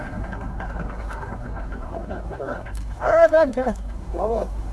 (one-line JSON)
{"title": "Cheap tomatoes, Turkish supermarket", "date": "2011-09-24 12:20:00", "description": "Everyday sound in busy Turmstraße", "latitude": "52.53", "longitude": "13.33", "altitude": "40", "timezone": "Europe/Berlin"}